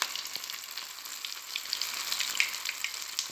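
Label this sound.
frying food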